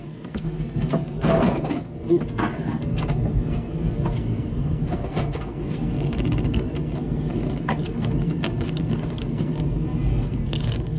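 Hands rustling a plastic bag and working clear vinyl tubing onto a plastic barb fitting: scattered clicks and rustles, the loudest knocks about one and a half seconds in. Under them a steady low mechanical hum sets in about half a second in and holds.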